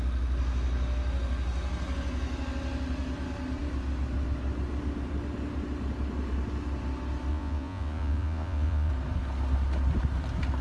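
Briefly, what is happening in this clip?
Diesel engines of a Case tracked excavator and a dump truck running with a steady low rumble, the pitch shifting as the machine works.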